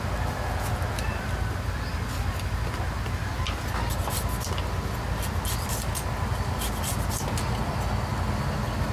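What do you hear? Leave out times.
Scissors snipping cherry tomatoes and lime into a clay mortar.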